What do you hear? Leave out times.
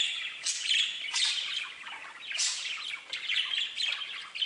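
Pet budgerigars warbling and chattering without a break, laced with frequent sharp chirps and squawks.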